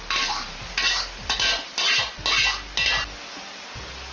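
Metal ladle scraping and stirring sizzling ketchup sauce in a carbon-steel wok: about six quick strokes, roughly two a second, each with a light metallic ring. The strokes stop about three quarters of the way through, leaving only a steady low hum.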